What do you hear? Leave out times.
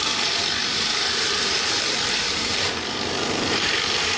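Benchtop drill press running a 1-1/2-inch Forstner bit down through three clamped sheets of 3/8-inch plywood, the motor's run mixed with the scraping of the bit cutting wood.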